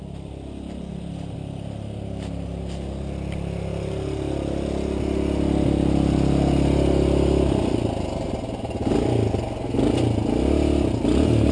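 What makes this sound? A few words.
dirt bike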